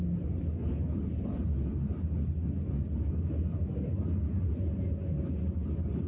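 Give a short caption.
BKM-60102 tram running along the track: a loud, steady, low rumble.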